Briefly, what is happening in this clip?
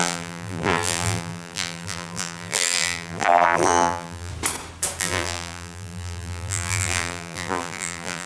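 Handling noise at a workbench: tools and electrical parts rustle, clatter and are set down in several separate bursts.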